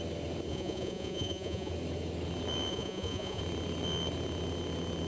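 Light aircraft's piston engine and propeller droning steadily inside the cockpit. A short high beep repeats about every second and a half over it, a cockpit alert tone.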